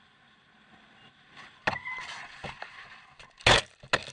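Motorcycle crash heard from an onboard camera. A faint steady engine and road noise runs until, about two seconds in, a sharp impact starts a run of scraping and knocking as the bike and camera tumble. The two loudest hits come near the end, and then the sound cuts off abruptly.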